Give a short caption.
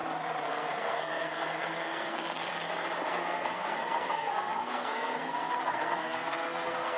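Several banger cars' engines revving together in a destruction derby, their pitches rising and falling over one another, with occasional sharp knocks.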